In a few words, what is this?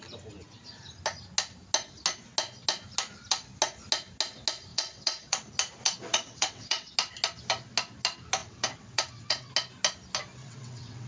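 hammer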